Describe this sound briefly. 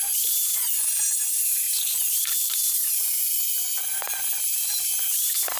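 Handheld electric angle grinder with an abrasive cut-off disc cutting through flat steel: a steady high whine over a gritty rasp, its pitch wavering as the disc is pushed into the cut, with a few sharper scrapes.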